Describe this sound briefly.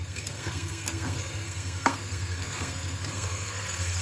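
Chicken pieces frying in masala in a steel kadhai.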